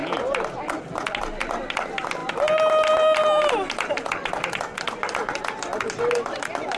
Bergisch Gladbach, Frankenforst, KGS Taubenstraße, Schulfest 2010, Blechbläserbande, Ode an die Freude
Bergisch Gladbach, Germany, 10 July 2010, 12:30